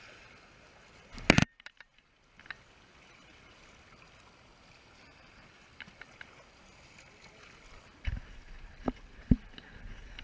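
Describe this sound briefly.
Kayak paddling: paddle blades dipping and splashing in creek water, over a steady wash of moving water.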